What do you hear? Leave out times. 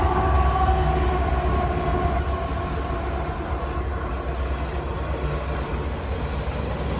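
Norfolk Southern freight train passing close by.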